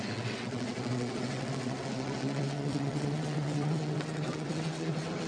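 1929 steam-powered work vehicle under way, heard from its cab: a steady low drone whose pitch rises a little midway, over a constant running noise.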